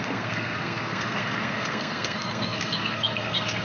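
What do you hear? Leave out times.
Canada goose grazing.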